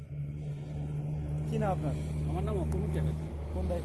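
A motor vehicle's engine running with a steady low hum under a man's speech.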